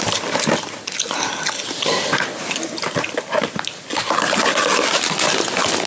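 Cardboard Pocky snack box being handled and its end flap pulled open: scraping, crinkling and small tearing sounds that grow busier about halfway through.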